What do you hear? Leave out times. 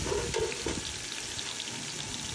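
Golden-fried onions sizzling in hot oil in an aluminium pot.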